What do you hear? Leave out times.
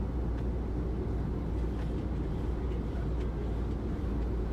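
Steady low rumble and rush of air in the flight deck of a Boeing 737-900ER on final approach, with a few faint clicks.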